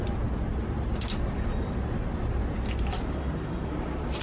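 Wet squishing of chicken wings being worked by hand into a thick marinade, with a few short clicks and taps scattered through. A low steady hum runs underneath.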